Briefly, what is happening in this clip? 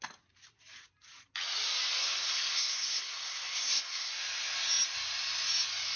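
Handheld angle grinder grinding on a welded steel-tube frame.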